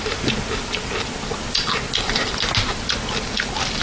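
Small irregular clicks and smacks of a person eating at a table, chewing a mouthful and handling food, about a dozen in a few seconds, the sharpest just under two seconds in.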